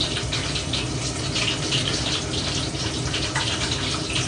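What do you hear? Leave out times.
Breaded coconut shrimp frying in hot oil: a steady sizzle with fine crackles.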